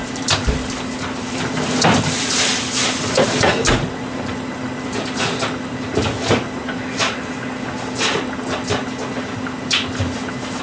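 Someone moving about a kitchen off to one side, with scattered knocks and clatters of cupboard or storage doors being opened and shut and things being handled, the loudest about one and a half seconds in. A steady low hum runs underneath.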